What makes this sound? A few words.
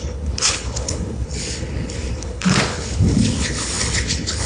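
modeling clay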